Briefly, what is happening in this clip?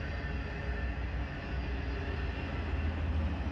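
Loaded autorack freight cars rolling past at track speed: a steady heavy rumble of steel wheels on rail, with faint high wheel squeal running over it.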